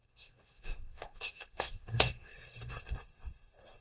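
Pokémon trading cards being handled and slid over one another in the hands: a faint run of soft flicks and rustles, the loudest a little past halfway.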